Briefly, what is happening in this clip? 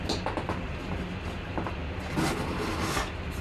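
Cardboard box being opened by hand: flaps folded back and an inner box slid out, with scattered light rustles and clicks.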